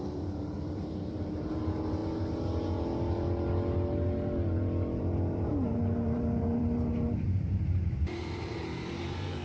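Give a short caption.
Ram pickup's engine running at a low rumble on the drag strip.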